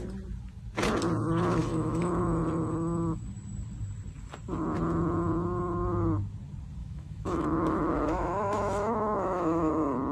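A kitten giving three long, wavering yowls, each two to three seconds long, with short pauses between them.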